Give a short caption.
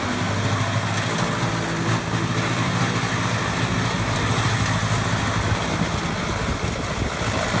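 Chaff cutter (forage chopper) running while dry stalks are fed into it: a steady machine drone under a dense rushing noise of stalks being chopped and blown out of the discharge pipe.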